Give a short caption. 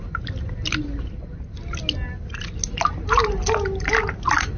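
A hand scrubbing a plastic toy animal in a bucket of muddy water: irregular small splashes, sloshes and wet squelches.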